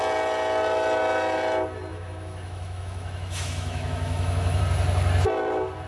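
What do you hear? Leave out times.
Freight train's diesel locomotive pulling away with a heavy, steady engine rumble.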